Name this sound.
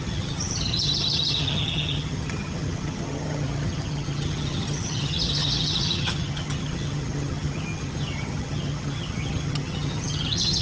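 songbird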